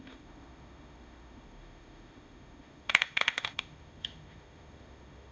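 Plastic makeup compact handled with a brush: a quick run of sharp clicks and taps about two and a half seconds in, then one more click, over faint room tone.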